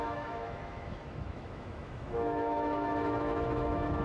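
Air horn of an Amtrak train's GE Genesis locomotive sounding a chord of several steady tones: one blast trails off right at the start, then a louder, longer blast begins a bit over two seconds in. Under it runs the low rumble of the passing train.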